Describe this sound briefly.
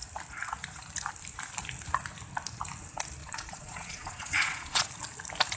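Wader fish and shrimp deep-frying in hot oil in a small pot.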